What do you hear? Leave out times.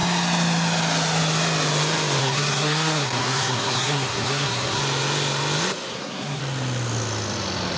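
Ford 8600 pulling tractor's six-cylinder diesel engine running hard at full throttle while it drags a pulling sled. Its pitch sags and wavers as the load builds.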